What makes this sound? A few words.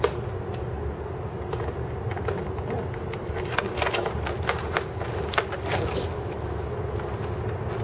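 nest straw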